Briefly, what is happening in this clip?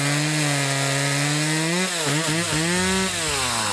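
Stihl MS180C two-stroke chainsaw at full throttle cutting through a log, running on its cleaned original carburetor. The engine note holds steady, wavers a little in the cut.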